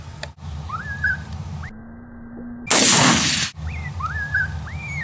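A single rifle shot about two and a half seconds in, a sudden loud report that dies away over most of a second, fired at a coyote. Short rising whistles come every second or so before and after it.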